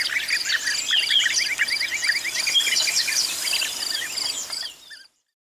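Several wild birds chirping and calling together, with a fast run of rising notes about half a second in and a high, evenly repeated chirp behind them; the sound fades out about four and a half seconds in.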